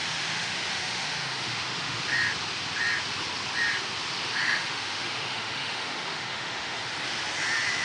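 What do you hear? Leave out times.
Steady rush of muddy floodwater pouring through the arches of a barrage. A bird calls in short, repeated calls over it, in two runs of several calls each.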